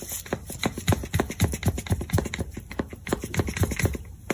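Worn CV joint of an old front drive axle from a 2011 Buick LaCrosse, rocked sideways by hand and clicking in a rapid, irregular run, several clicks a second. The click-click is the sign of play in the joint, which the owner takes for the cause of the car's vibration.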